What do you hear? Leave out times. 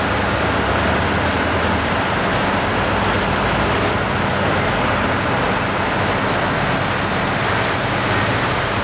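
Diesel engine of a Volvo tracked excavator running under load, its pitch shifting as it works, over a constant wash of noise.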